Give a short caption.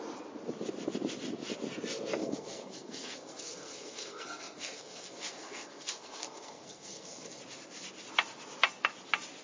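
A detailing brush scrubbing a wet brake caliper. The bristles make faint, irregular scratchy strokes, with a few sharp clicks along the way.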